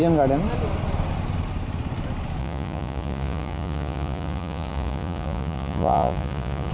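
KTM motorcycles running at low speed as the group rolls through a gateway, a steady engine rumble with a fast even pulse. Near the end it gives way to the hiss and splash of water pouring into a pool.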